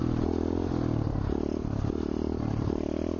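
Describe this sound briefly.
2015 SSR 125cc pit bike's single-cylinder four-stroke engine running hard under the rider, heard from his helmet. Its note rises and falls repeatedly with the throttle.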